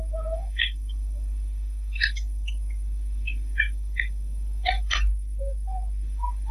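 Computer keyboard being typed on: about eight faint, separate key clicks at an irregular, unhurried pace, the loudest a close pair about five seconds in.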